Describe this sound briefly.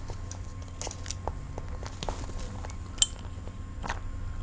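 Close-miked eating of soft cream cake: small wet mouth clicks and chewing sounds, over a steady low hum.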